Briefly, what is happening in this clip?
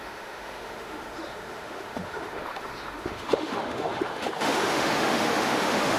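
River water rushing and splashing around an inflatable kayak running shallow rapids, with reeds brushing past the helmet-mounted microphone.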